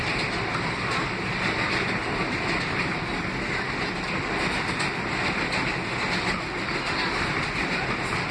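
Steady running noise heard inside an R160 subway car moving through the tunnel: wheel and rail rumble with a constant roar.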